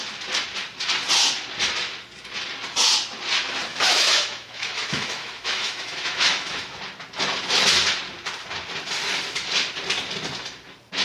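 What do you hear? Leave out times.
Masking tape being pulled off the roll, torn and pressed onto the cabinet, with paper rustling: irregular tearing and crinkling noises.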